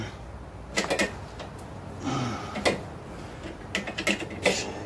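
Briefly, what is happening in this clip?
Scattered knocks and clicks of a power jigsaw being handled against a plastic ice chest lid.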